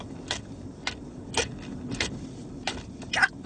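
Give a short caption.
Steady road and engine noise inside a moving Honda.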